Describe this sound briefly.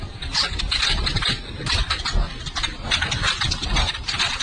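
Parts of a G1 Transformers Ratchet toy clicking and rattling irregularly as it is handled and transformed into vehicle mode, over a low handling rumble.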